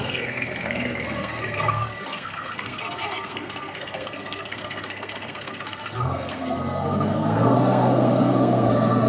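Diesel engines of a backhoe loader and a tractor running. About six seconds in, an engine speeds up, gets louder and holds a steady, higher note before easing off at the end.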